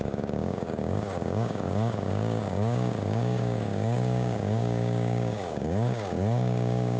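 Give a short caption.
Old two-stroke Jonsered chainsaw from the 1970s running at high speed while cutting a stump down flush with the dirt.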